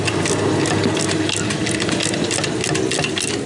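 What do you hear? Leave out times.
Socket ratchet clicking in quick, uneven runs as a bolt is turned, metal clicks over a steady low hum.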